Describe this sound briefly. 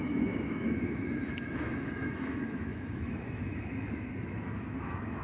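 Double-stack intermodal freight cars rolling past: a steady rumble of steel wheels on rail, with brief high squeals now and then.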